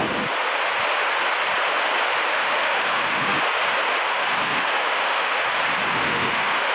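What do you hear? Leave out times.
Mountain stream rapids: white water rushing steadily over and between moss-covered boulders.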